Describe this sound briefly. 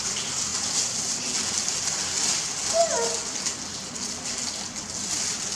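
Continuous crackling rustle of disposable plastic gloves as hands dip and handle rice-paper wrappers in a bowl of water.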